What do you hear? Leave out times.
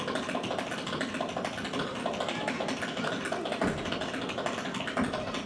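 Tap shoes striking a stage floor in a fast, continuous flurry of rhythmic taps.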